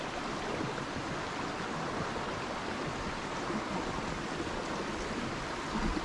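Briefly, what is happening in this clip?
Shallow creek water running over rocks, a steady rush of flowing water.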